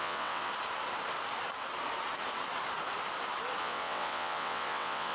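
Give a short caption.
Water spraying and pouring down steadily from a water-play structure onto the wet floor, a constant even rushing hiss.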